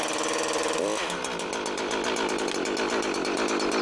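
Husqvarna two-stroke petrol chainsaw idling after a start, with the chain brake on. The engine revs up briefly about a second in and again near the end.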